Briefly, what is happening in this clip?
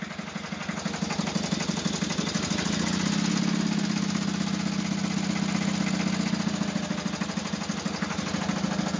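Coventry Climax forklift's two-cylinder engine running with a fast, even chugging.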